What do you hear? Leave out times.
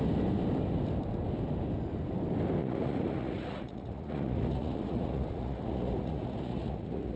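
Wind buffeting the microphone of a GoPro on a paraglider in flight: a loud, low rumble that swells and eases with the airflow.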